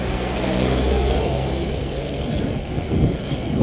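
A car passing close by, its engine humming steadily for the first couple of seconds and then fading. Wind buffets the microphone near the end.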